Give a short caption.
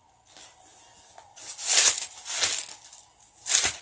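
Bible pages being turned.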